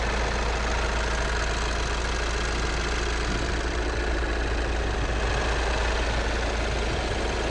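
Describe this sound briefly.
Volkswagen CC's engine idling steadily, heard loudly while the hood is up.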